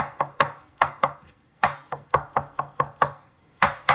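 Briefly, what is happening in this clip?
Cleaver chopping tofu on a wooden cutting board. It starts with a few separate slicing strokes.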